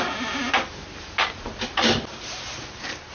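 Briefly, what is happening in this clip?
Scattered clicks and knocks of a yacht's interior doors and fittings being handled.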